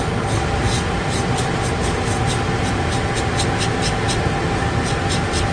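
Small paintbrush stroking and dabbing paint onto a cutout bird shape: a run of soft, scratchy brush strokes, roughly three a second.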